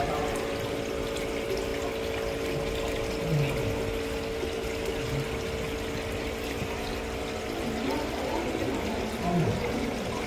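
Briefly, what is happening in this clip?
Water trickling and pouring steadily into a koi pond, over a faint steady hum.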